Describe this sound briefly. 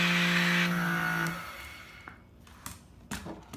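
Electric pressure washer running, its motor and pump humming with a steady tone under the hiss of a jet from a white 40-degree tip spraying into a filling 5-gallon bucket.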